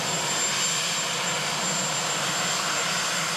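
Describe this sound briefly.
Marine One, a Sikorsky VH-3D Sea King helicopter, with its turbine engines running: a steady rushing noise with a thin, high whine held on top.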